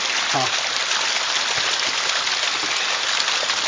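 Small mountain spring trickling and splashing down a rocky slope: a steady hiss of running water. A brief voice sound about half a second in.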